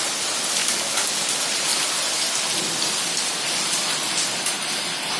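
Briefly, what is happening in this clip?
Heavy rain mixed with hail: a steady dense hiss, dotted with scattered sharp ticks of hailstones striking hard surfaces.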